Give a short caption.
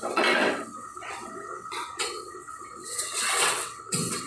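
Steel kitchen utensils clinking and knocking as a spoon and small steel bowl are handled at the stove.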